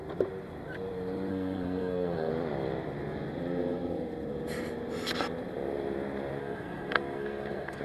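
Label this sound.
engine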